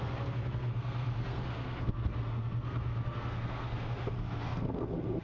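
A fishing boat's engine running steadily under way, a constant low drone, with wind buffeting the microphone.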